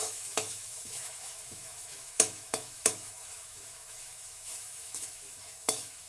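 Slotted metal spoon stirring sauce-and-spice masala frying in oil in a metal kadhai: a soft sizzle under about seven sharp clinks of the spoon striking the pan, the loudest a cluster of three near the middle.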